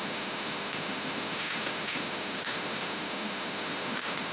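Vellum paper crackling faintly as a scoring tool presses and curls the petals of a stacked vellum flower: about five short, sharp crackles spread over a quiet background.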